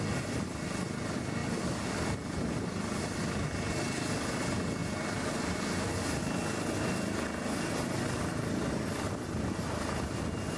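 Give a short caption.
Eurocopter EC135 air ambulance helicopter running on the ground, main rotor turning, ready to depart.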